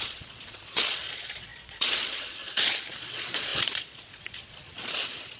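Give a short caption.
Machete hacking at a dry palm frond: about nine sharp, crisp chops at irregular intervals, each trailed by a crackling rustle of the dry leaves.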